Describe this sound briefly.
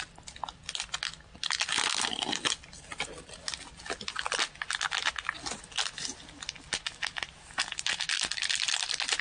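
Foil packaging crinkling and crackling in bursts as hands handle a bag of dry, crushed Ppushu Ppushu snack noodles and squeeze a small seasoning packet over them.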